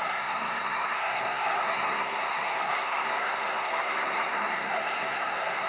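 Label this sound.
heat gun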